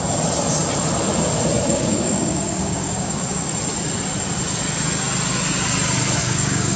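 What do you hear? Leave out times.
Motor vehicles going past.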